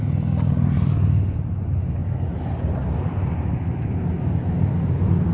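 Steady low rumble of highway traffic, with vehicles including a motorcycle procession running on the interstate below.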